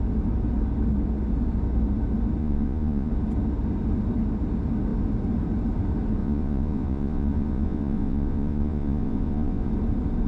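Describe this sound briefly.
Motorhome driving at a steady cruising speed: a continuous drone of engine and tyre noise, heaviest in the low end, with no change in pitch or level.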